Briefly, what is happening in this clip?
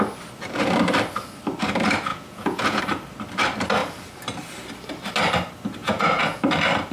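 Wood-carving gouge scooping out the bowl of a wooden spoon.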